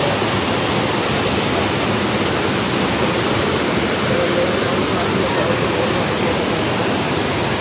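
Water rushing over the rocky cascades and rapids of a river: a steady, unbroken rush of white water.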